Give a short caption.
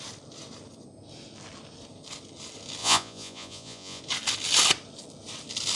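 Soapy pink sponge chunks being torn apart by hand: crisp, crackly rips at irregular intervals, some single and some in quick runs of two or three, with quieter squeezing between them.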